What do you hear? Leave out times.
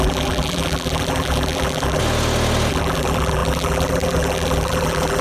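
Gravely 816 garden tractor's 16-horsepower engine running just after a cold start, the choke still in use.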